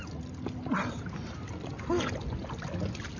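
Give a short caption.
Sea water sloshing and splashing around a diver at the surface, with a few short, sharp sounds.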